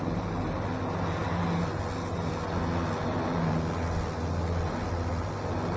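Stihl pressure washer running with a steady hum while its jet hisses against concrete paving slabs.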